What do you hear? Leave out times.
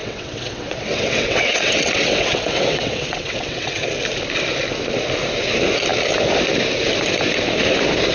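Crunching and rustling close to a helmet-mounted camera as a rider moves about in snow beside a fallen trials motorcycle.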